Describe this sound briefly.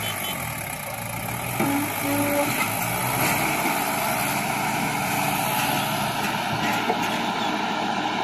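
Diesel engine of a JCB 3DX backhoe loader running as it drives over soft ground.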